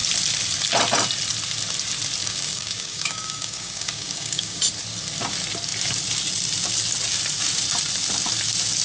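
Hot oil sizzling in a non-stick kadhai as mashed boiled potato is tipped onto a tempering of mustard seeds, coriander seeds and green chilli and stirred with a spatula. Two sharp knocks come about a second in, and another shortly before the midpoint.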